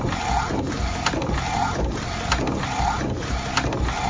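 McLaud MP1812 DTF printer running a print job, its print head carriage sweeping back and forth across the film in an even repeating rhythm with regular clicks.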